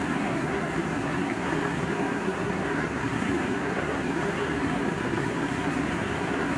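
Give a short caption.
Excavator's diesel engine running steadily at one constant speed while it lifts a heavy section of pipe on a chain.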